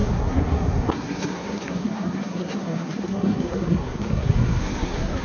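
Wind buffeting the microphone, easing off about a second in and picking up again around three seconds, with a few faint ticks.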